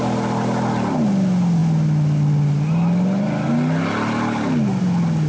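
Lifted Chevrolet Silverado Z71 pickup's engine revving under load, its tires spinning and churning muddy water in a clay rut: the truck is bogged. The revs hold high, drop about a second in, rise briefly just before four seconds, then fall again.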